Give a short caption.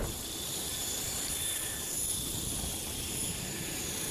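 Align T-Rex radio-controlled helicopter spooling up on the road.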